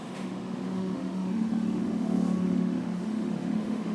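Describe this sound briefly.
Chevrolet Aveo's four-cylinder petrol engine idling steadily under the open hood.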